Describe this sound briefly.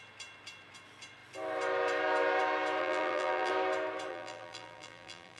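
Grade-crossing warning bell ringing in rapid, even strikes as a freight train approaches.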